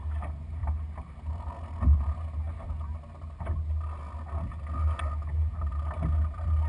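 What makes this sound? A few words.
wind noise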